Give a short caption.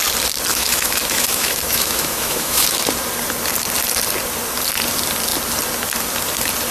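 Eating sounds: bites and chewing of soy-sauce fried chicken, with disposable plastic gloves crinkling as the pieces are handled and pulled apart. Many small crackles and clicks are scattered throughout.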